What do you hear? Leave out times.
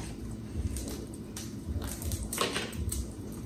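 Cooked crawfish shells being cracked and peeled by hand: irregular crackling clicks.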